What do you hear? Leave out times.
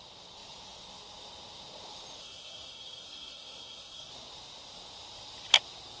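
Steady hum of downtown street traffic heard from a bicycle stopped at an intersection.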